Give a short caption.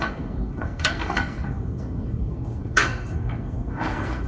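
A dog sniffing and shifting about on cardboard.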